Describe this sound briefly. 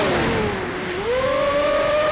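ImmersionRC Vortex FPV quadcopter's brushless motors and 5040 propellers whining, heard from the craft itself.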